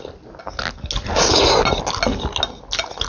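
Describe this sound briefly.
Close-miked eating of spicy instant noodles.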